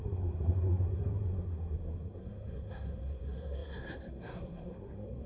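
Film soundtrack of a frightened woman breathing heavily and gasping over a low, steady rumble.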